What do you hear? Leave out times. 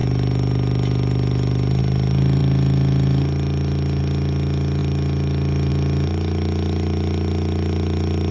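JBL Xtreme 2 portable Bluetooth speaker, stripped of its grille, playing a bass test.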